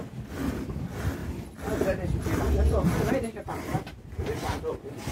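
A cow being milked by hand: short, repeated squirts of milk hitting milk already in a metal pail, with faint voices behind.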